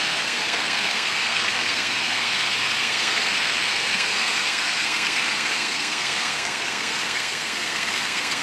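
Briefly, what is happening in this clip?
HO scale model freight train, led by a Life-Like Chessie GP38 locomotive, rolling on its track: a steady rushing of small metal wheels on the rails.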